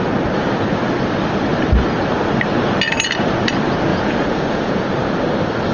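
Steady rush of flowing river water, with a short cluster of sharp clicks about two and a half seconds in.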